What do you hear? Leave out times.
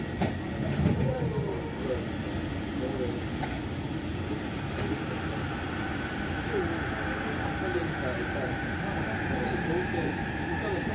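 Yongin EverLine driverless light-metro train (Bombardier Innovia ART 200, linear-induction drive on steel rails), a steady running rumble and rattle heard inside the car as it runs through a station stretch.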